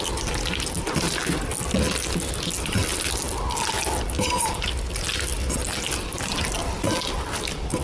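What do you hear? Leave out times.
Hand squishing and kneading raw minced chicken with spices on a plate, mixing the kebab mixture: faint, soft wet squelches with a few sharp clicks.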